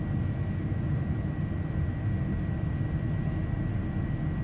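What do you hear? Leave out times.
Steady cabin roar of a Boeing 787 Dreamliner in the climb after takeoff: jet engine and airflow noise heard from a window seat.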